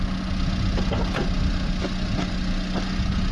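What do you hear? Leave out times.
A vehicle engine running steadily with a low hum, with a few light clicks or knocks scattered through.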